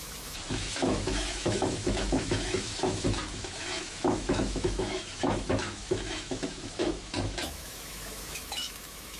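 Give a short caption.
Chopped onions sizzling in hot oil in a wok, a flat metal spatula scraping and stirring them in two long bouts.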